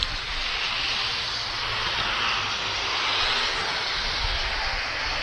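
Steady rushing hiss of wind and road noise while riding a bike, with uneven low buffeting of wind on the microphone.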